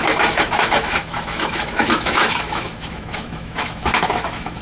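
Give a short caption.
Trading-card box and foil-wrapped card pack being handled.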